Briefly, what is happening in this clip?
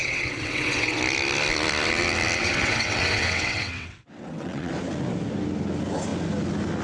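Flat-track racing motorcycle engines revving hard, rising and falling through the corners, heard in several short clips that cut off abruptly one into the next.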